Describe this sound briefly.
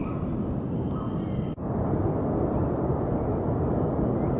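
Outdoor ambience stitched from several short clips: wild birds calling and chirping over a steady rushing noise.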